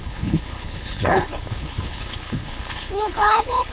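A few soft crunching steps in deep snow, then near the end a toddler's short, high-pitched, wavering vocal sounds.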